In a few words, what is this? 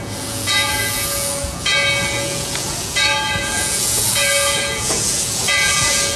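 steam locomotive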